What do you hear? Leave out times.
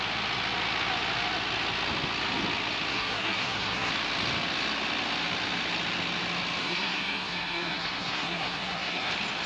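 Sonalika tractor's diesel engine running steadily under load, driving a rear rotavator through dry soil.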